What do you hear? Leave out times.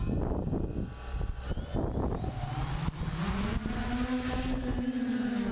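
Electric multirotor motors and propellers of a Gaui 540H spinning up for takeoff, heard from a camera on the aircraft.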